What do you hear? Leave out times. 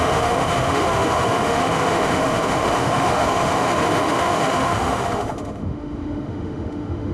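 Mercury outboard engine with its cowling off, running steadily while its Keihin carburettor is adjusted.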